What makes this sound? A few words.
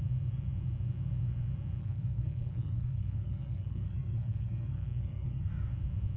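oystercatcher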